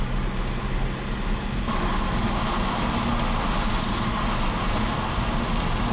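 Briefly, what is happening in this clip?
A car being driven, heard from inside the cabin: steady engine hum with tyre and road noise.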